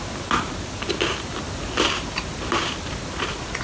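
A crunchy chocolate-coated Mikado biscuit stick bitten off with one sharp snap about half a second in, then a few faint crunches of chewing.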